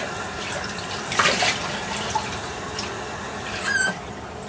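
Kitchen handling sounds: scattered light clicks and knocks, a short rush of noise about one and a half seconds in, and a brief squeak near the end, as cookware and ingredients are handled for making an oil in a saucepan.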